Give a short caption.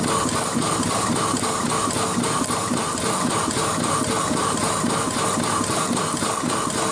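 Steam locomotive's steam-driven air pump working.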